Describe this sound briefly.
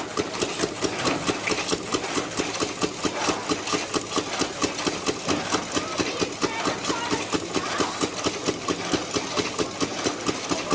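Antique single-cylinder engine-driven drag saw cutting a log: the engine fires in a rapid, steady beat over the rasp of the reciprocating blade in the wood.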